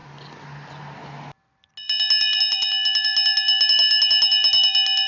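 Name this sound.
bell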